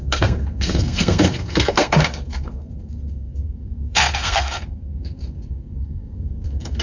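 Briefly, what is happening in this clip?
Empty brass cartridge cases clinking and jingling as a hand rummages through and scoops them from a tray. The clinking comes in short spells several times, with pauses between.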